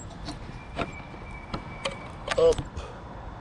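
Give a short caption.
Scattered clicks and knocks from the loose, broken camera mount on a Traxxas E-Revo 2 RC truck rolling slowly over cobbles.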